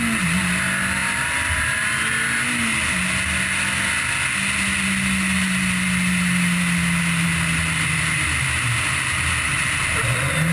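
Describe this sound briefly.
Ariel Atom's supercharged Honda four-cylinder engine revving up and dropping back through the gears.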